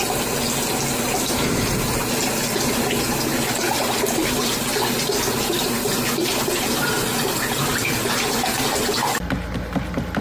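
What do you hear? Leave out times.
Tap water running steadily into a bathroom sink, with irregular small splashes as a cat paws at the stream.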